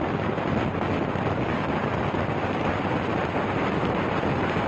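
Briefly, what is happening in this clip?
Steady rushing wind and road noise from a vehicle driving along a wet road, with wind buffeting the microphone.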